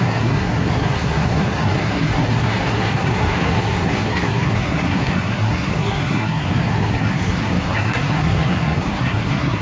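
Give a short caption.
Steady low rumble of street traffic, with a few faint clicks.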